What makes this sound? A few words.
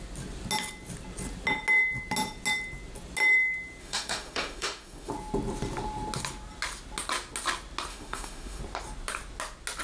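knife chopping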